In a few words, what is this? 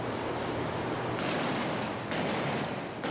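revolver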